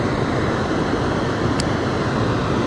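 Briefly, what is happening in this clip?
Water rushing steadily over a concrete spillway weir, an unbroken rushing noise.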